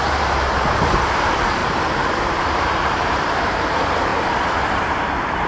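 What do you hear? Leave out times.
Boeing 737 airliner on final approach, its twin jet engines giving a steady rushing whine.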